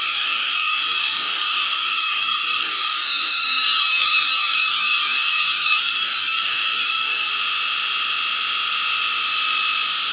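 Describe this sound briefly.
Belt grinder running with a steel knife blade pressed against its abrasive belt: a loud, steady grinding hiss with a high whine.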